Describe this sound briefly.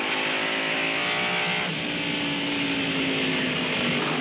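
Lancia-Ferrari D50 V8 racing engine running hard, its pitch rising and falling as the car is driven.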